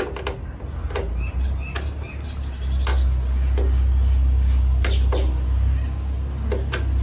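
Screwdriver working the screw of a motorcycle's plastic tail-light lens: about a dozen sharp clicks and ticks at uneven intervals. Underneath, a low rumble swells from about one and a half seconds in and is the loudest sound.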